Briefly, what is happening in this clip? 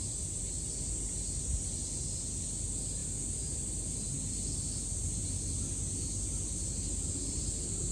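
Steady outdoor ambience: wind rumbling on the microphone under a steady high hiss, with no distinct events.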